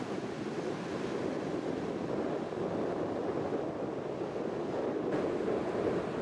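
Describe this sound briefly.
Ocean surf breaking on a sandy beach, a steady rush of waves.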